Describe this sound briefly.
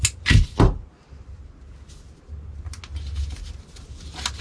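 Paper pattern pieces and fabric rustling as they are handled on a cutting table, with several sharp knocks as pattern weights and scissors are set down on the tabletop.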